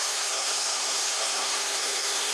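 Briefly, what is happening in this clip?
Handheld electric drill fitted with a foam polishing pad, buffing polishing compound on a motorcycle's plastic headlight lens.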